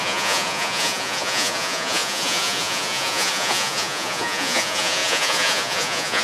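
Dry fallen leaves rustling and crackling as macaques move across the leaf litter, a steady run of many small crackles.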